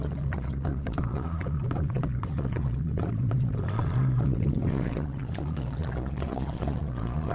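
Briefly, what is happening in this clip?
Pelican Getaway 110 HD II kayak under way on calm water: a steady low hum from its drive, with water ticking and trickling along the hull.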